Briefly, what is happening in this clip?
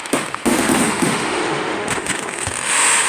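Fireworks display.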